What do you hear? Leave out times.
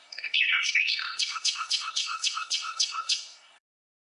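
Sikatan londo songbird singing.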